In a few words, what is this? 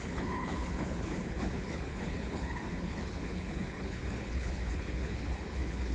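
freight train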